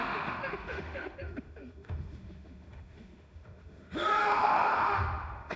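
A theatre audience laughing in two loud waves: one at the start that fades over about a second and a half, and another from about three and a half seconds in that lasts nearly two seconds.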